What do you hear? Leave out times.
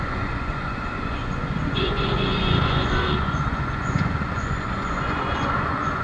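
Steady road noise from a motorcycle slowing almost to a stop in dense city traffic, with the engines of the motorcycle and of the bus and motorbike alongside running close by.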